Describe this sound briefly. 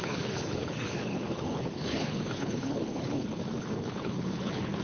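Steady low engine drone with rushing noise, as from a vehicle riding along a road.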